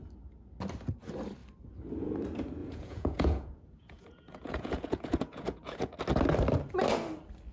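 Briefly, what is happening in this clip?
Cardboard tea box and paper tea sachet being handled on a countertop: rustling and crinkling with knocks and taps. Soft swishes come first.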